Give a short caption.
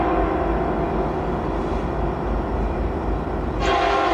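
Union Pacific locomotive air horn sounding a long blast that fades.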